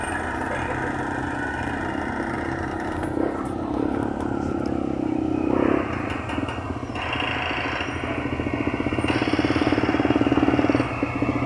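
Motor grader's diesel engine running under load, with a fast pulsing beat that grows louder about seven seconds in and drops back briefly near the end.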